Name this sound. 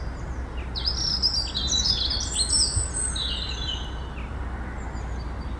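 bird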